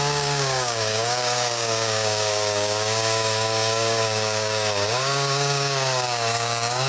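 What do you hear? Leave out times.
Stihl MS 211 two-stroke chainsaw running at high revs while cutting through a log on a test cut after its carburettor was cleaned.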